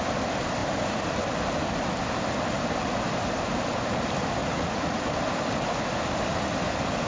Soundscapes > Nature
Recorded along the Deschutes Rive in Bend, Oregon August 2025 using Iphone XR Memo app.